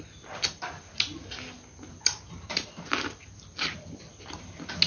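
Close-up eating sounds of someone biting kernels off a cob of boiled corn and chewing: irregular sharp crunches and wet mouth clicks.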